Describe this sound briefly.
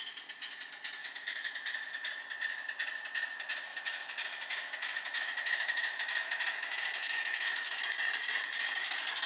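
Miniature live-steam locomotive passing close by.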